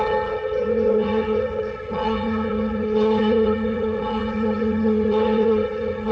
Borbeck - Mitte, Essen, Deutschland - essen, dionysus church, 12 o clock bells
An der Dionysuskirche in Essen Borbeck. Der Klang des Läuten der 12 Uhr Glocken an einem leicht windigem Frühlingstag.
At zje Dionysus church in Eseen Borbeck. The sound of the 12o clock bells at a mild windy sprind day.
Projekt - Stadtklang//: Hörorte - topographic field recordings and social ambiences